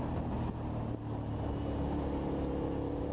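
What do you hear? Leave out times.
Cagiva Raptor's V-twin engine heard from the rider's seat, pulling hard up through the revs again and again and falling off between pulls as the rider shifts gear or rolls off the throttle, with short breaks in the sound at the gear changes.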